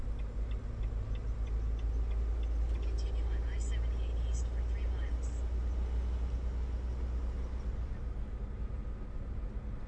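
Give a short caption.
Volvo VNL860 semi truck cruising at highway speed, heard from the cab: a steady low engine and road drone with a constant hum.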